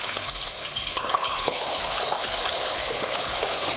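Cubed raw potatoes frying in hot oil in a wire-basket pot fryer: a steady, dense sizzle and crackle. This is the first of two fryings.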